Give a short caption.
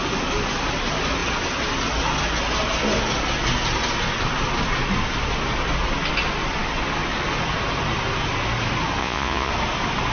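Steady city street traffic: vehicle engines and tyres rumbling without a break.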